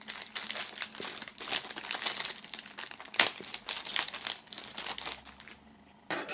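Clear plastic film crinkling and crackling as it is peeled and torn off a metal pin, with a short, louder crinkle near the end.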